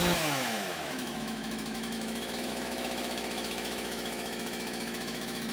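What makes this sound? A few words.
chainsaw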